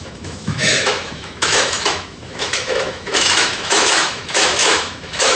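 A rapid series of sharp clicks and knocks, about two a second, louder in the second half.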